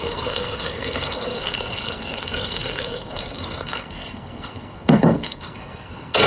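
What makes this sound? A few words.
pouring water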